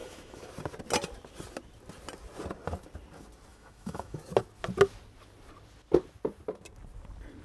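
Handling noise from unboxing: a cardboard box rustling while a metal smoke-tester can with a coiled rubber hose is lifted out, with scattered light knocks and bumps.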